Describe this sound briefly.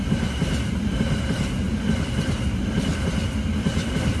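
Freight train of flat wagons passing close by.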